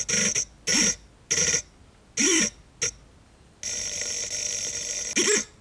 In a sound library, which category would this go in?
Sound effects > Human sounds and actions